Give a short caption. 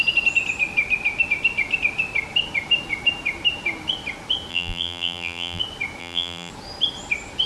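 Japanese bush warbler (uguisu) giving its long 'tani-watari' (valley-crossing) call. It opens with a fast run of notes falling in pitch.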